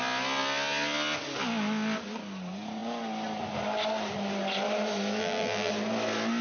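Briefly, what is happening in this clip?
Fiat Seicento hillclimb race car's engine revving hard, its pitch climbing through each gear and dropping sharply at every shift or lift for a corner, over and over across several passes.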